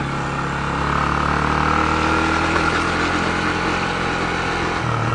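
Yamaha YB125SP motorcycle's 125 cc single-cylinder engine running steadily while riding along, heard from the rider's seat with wind noise.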